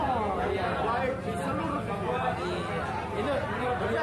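Men talking: conversational chatter.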